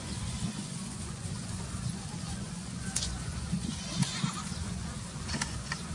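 Goats bleating now and then over a steady low rumble, with a couple of sharp clicks.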